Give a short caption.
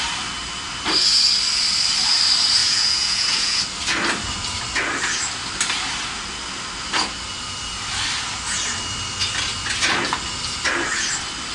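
Robotic unloading cell with a pneumatic suction-cup gripper at work.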